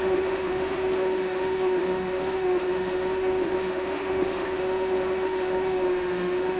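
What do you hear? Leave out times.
Electric mixer grinder with a steel jar running steadily, grinding rice into flour.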